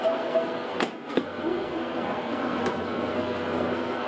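Stationary Tobu 500-series Revaty electric train at the platform: a steady equipment hum, with two sharp knocks about a second in and another near three seconds.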